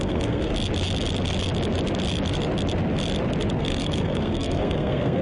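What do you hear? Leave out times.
Steady rush of wind on the microphone and road noise from a vehicle travelling along a paved road, with light rattling.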